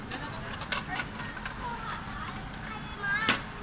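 A few sharp plastic-and-metal clicks from a capsule-toy vending machine as its crank is turned and a capsule is taken out, over faint voices and steady shop background noise.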